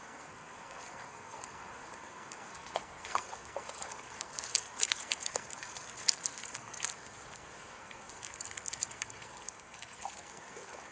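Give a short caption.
Shallow stream water trickling steadily, broken by the splashes of a Schipperke dog paddling and wading through it: scattered sharp splashes.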